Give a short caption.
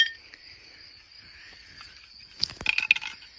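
Waiter's corkscrew working at the top of a wine bottle.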